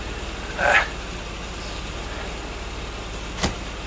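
A Mercedes-Benz A-Class idling with a steady low hum, its passenger door shut with a single sharp thump about three and a half seconds in.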